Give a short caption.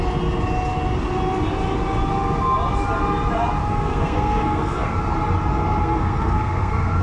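Siemens VAL 208 rubber-tyred metro train accelerating, heard from inside the front of the car.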